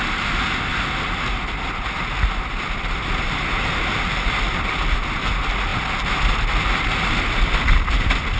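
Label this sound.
skis on snow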